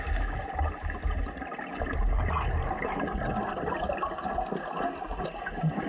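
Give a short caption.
Underwater sound picked up through a camera's waterproof housing.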